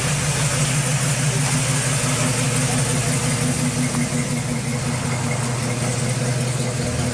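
Engine of a customized classic Chevrolet pickup running steadily at low revs through dual exhausts as the truck rolls past at walking pace.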